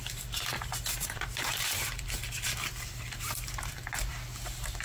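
Paper banknotes and a plastic binder pocket rustling and crinkling as bills are slid into the pocket and handled, with soft irregular taps and clicks, busiest in the first two seconds.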